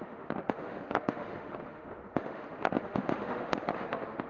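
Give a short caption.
Many New Year's fireworks and firecrackers going off across a town at once.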